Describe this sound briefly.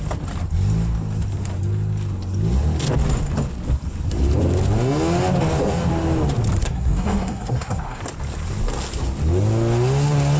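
Lada Niva's engine revving hard under load through deep mud and ruts.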